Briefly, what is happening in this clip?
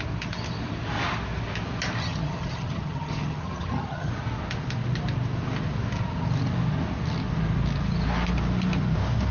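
Ratcheting torque wrench clicking in short runs as the clutch-cover bolts on a Honda CRF150 engine are tightened, with a few sharper clicks standing out, over a steady low hum.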